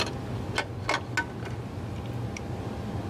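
Sharp metallic clicks and clunks as a small combination safe is opened and the missile firing trigger is handled: three close together a little after half a second in, another near the end. A steady low machinery hum runs underneath.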